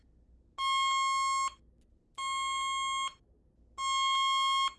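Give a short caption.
Alert siren of a Radio Shack 12-248 pocket weather radio.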